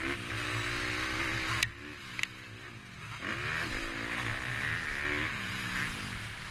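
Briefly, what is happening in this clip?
Motocross bike engine revving up and down as it is ridden, its pitch rising and falling again and again with throttle and gear changes. The sound drops off sharply for a moment a few times.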